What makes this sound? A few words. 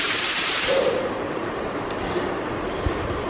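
hiss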